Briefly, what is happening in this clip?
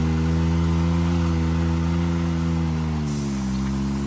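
Can-Am Maverick X3's turbocharged three-cylinder engine pulling the side-by-side slowly on light throttle in four-wheel drive with the diff locked.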